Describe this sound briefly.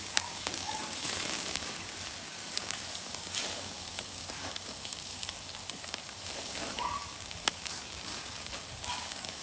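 Pork pieces sizzling on the grate of a charcoal kettle grill: a steady hiss with scattered sharp pops and crackles.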